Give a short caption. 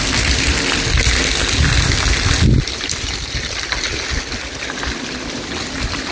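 Light drizzle falling on a wet street, a steady crackling hiss.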